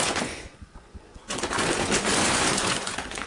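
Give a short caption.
Plastic packaging crinkling and rustling as bags of frozen chicken fillets are handled and pulled from a plastic carrier bag.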